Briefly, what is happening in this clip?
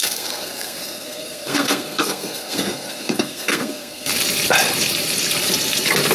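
Wood fire crackling and snapping in a Seek Outside titanium tent stove, with small pine sticks being fed in through the open door.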